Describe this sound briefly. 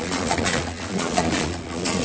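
Weigher-fed vertical pouch packing machine running, cycling with regular clacks over a steady hum as it forms, fills and seals pouches one after another.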